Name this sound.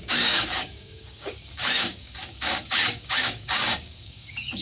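impact wrench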